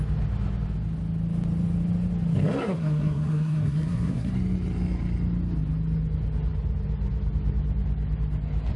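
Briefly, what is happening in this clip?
Mansory Stallone Ferrari 599's V12 engine running at low revs as the car crawls along, a steady deep drone.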